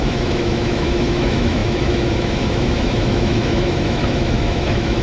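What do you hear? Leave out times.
Case IH 1680 combine running under load while picking up and threshing a canola swath: a steady diesel engine and machinery drone with a constant hum through it.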